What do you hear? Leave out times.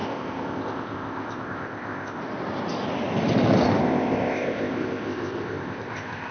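Cars passing on a road, their noise swelling and fading several times.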